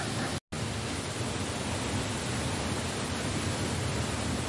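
Tall waterfall plunging into its rock pool: a steady, loud rush of falling water, broken by a split-second gap less than a second in.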